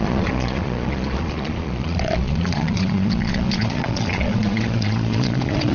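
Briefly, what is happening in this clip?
Alaskan Malamute chewing a raw turkey wing, with irregular sharp crunches of bone cracking between its teeth.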